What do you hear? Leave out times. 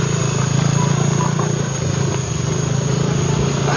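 Small motor scooter engine running steadily at low speed on a rough gravel road.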